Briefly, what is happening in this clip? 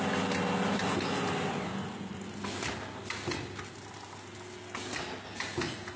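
Automatic vertical pouch-packing machine with an auger powder filler running: a steady mechanical hum with a motor whine.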